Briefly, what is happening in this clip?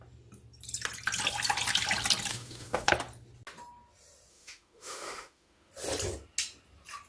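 Ready-made seaweed soup poured from a pouch into a pot.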